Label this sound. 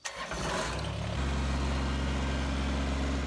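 tractor engine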